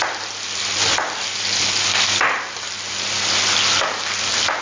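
Red peppers and chicken thighs sizzling in olive oil in frying pans, the sizzle swelling and fading. A knife strikes the chopping board a few times, about once a second, as an onion is cut into large pieces, over a steady low hum.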